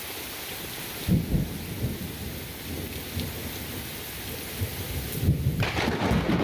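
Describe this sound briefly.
Heavy rain pouring steadily.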